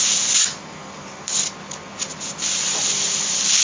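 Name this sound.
Tesla coil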